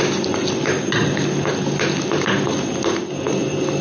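Fork clicking against the side of a bowl while stirring palm pulp into flour for a thick batter, irregular sharp ticks about three or four a second over a faint steady room hum.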